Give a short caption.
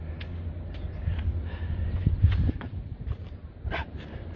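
A man doing a burpee in a weight vest on an exercise mat: movement, thuds and hard breathing.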